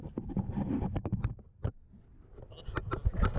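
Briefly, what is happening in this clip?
Water splashing as hands wash and stir in a boat's water-filled fish well.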